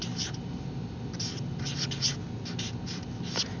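Felt-tip marker writing on paper: a string of faint, short scratching strokes.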